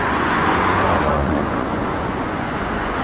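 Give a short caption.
Tram running along a street track among road traffic.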